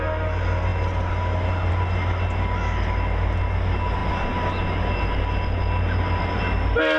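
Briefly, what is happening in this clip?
A VIA Rail F40PH-2 diesel locomotive's air horn blowing four blasts, long, long, short, long: the signal for a grade crossing as the train leaves the station. Under and between the blasts the diesel engine rumbles steadily and the coaches roll along the rails.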